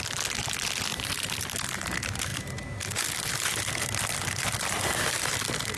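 Close rustling and crackling from handling, dense and even throughout, over a low steady hum.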